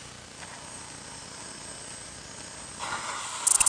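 A faint hiss, then from about three seconds in a louder gas hiss and a short burst of rapid crackling clicks near the end: a gas torch lighter being used to light a firework battery's fuse.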